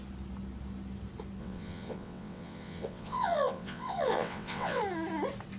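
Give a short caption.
Small dog in a wire crate whining.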